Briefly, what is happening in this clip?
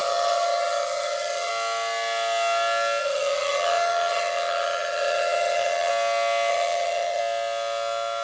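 ACA Allertor 125 civil defense siren (10/12 port) sounding its steady alert, a chord of two tones. It swells and fades in loudness as the rotating horn sweeps around.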